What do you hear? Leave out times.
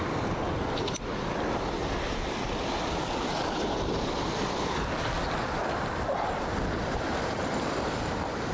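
Wind buffeting the microphone over waves washing against the jetty rocks: a loud, steady rushing rumble with no distinct events.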